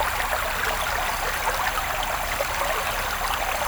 中路坑溪溼地, Puli Township - Stream
Stream, Flow
Zoom H2n MS+XY